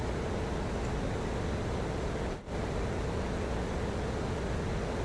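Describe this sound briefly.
Steady, loud drone of a ship's engine room.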